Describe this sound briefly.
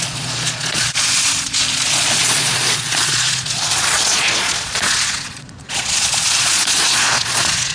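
Hands working a large batch of white slime packed with polystyrene foam beads.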